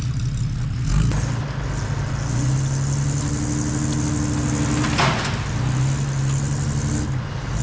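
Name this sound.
vehicle engine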